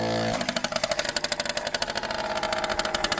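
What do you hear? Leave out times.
Small air-cooled Minarelli two-stroke engine of a Macal Junior minibike running close by.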